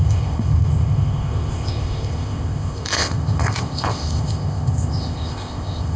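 A steady low mechanical hum, with a few short sharp clicks or knocks close together around three to four seconds in.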